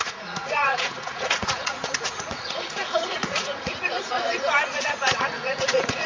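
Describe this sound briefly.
Indistinct chatter of several young voices outdoors, overlapping, with frequent sharp knocks and clicks scattered throughout.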